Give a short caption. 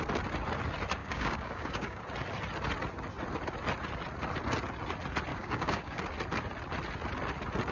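Wind buffeting the microphone held out of a moving Indian Railways passenger coach, over the coach's steady running noise on the rails.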